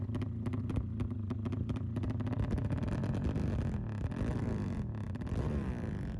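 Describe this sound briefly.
Drag-style modified motorcycle with a freshly built engine running, revved several times so its pitch sweeps up and down.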